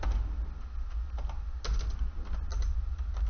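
Typing on a computer keyboard: irregular key clicks over a low steady hum.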